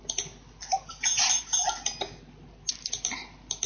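Clicking and tapping on a computer's keys and buttons: a few softer taps, then a quick run of sharp clicks in the second half.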